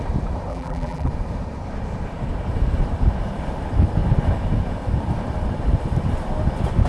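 Brindavan Express passenger coach running along the track, heard from on board: a loud, steady rumble of wheels on rail with a few sharp clacks.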